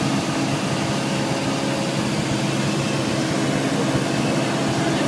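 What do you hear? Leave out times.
Cessna 172S's four-cylinder Lycoming engine and propeller droning steadily inside the cabin, over a rushing hiss.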